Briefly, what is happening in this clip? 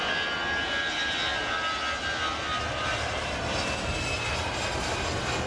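Airbus A320 jet engines at take-off power during the take-off roll.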